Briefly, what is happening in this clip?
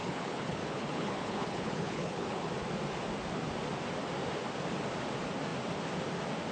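Waterfall rushing steadily: a continuous, even noise of falling water with no breaks or changes.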